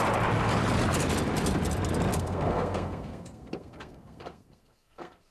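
A vintage car's engine running, with tyre noise on a gravel road, loud for about three seconds and then fading away. A few faint knocks follow near the end.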